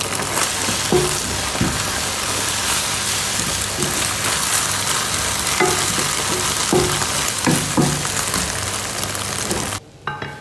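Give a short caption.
Egg, bitter melon and onion sizzling as they fry in a pan, with an occasional knock and scrape of a utensil as they are stirred and scrambled.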